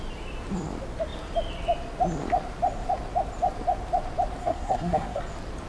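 Verreaux's sifaka giving a few soft, low grunts. Over them runs a steady series of about fifteen hoots, three to four a second, from another animal in the background.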